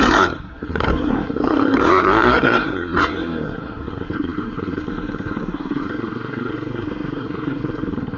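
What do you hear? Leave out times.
Off-road vehicle engine running steadily under way on a dirt trail.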